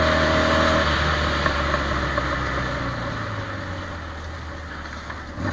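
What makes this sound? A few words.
quad bike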